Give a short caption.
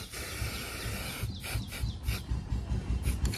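Aerosol spray-paint can hissing in short bursts as a tractor wheel rim is sprayed red.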